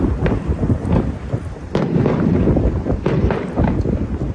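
Aerial fireworks going off: an irregular run of sharp bangs and cracks from shells bursting overhead, the loudest about two seconds in.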